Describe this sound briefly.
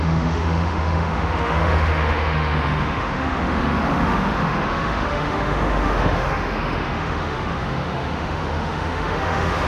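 City street traffic: cars and trucks passing on a multi-lane road, tyre and engine noise swelling as each one goes by, over a steady low engine hum.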